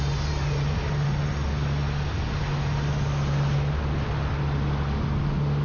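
Yamaha 115 outboard motor running at a steady speed, a constant low hum, under the rush of churning wake water and wind.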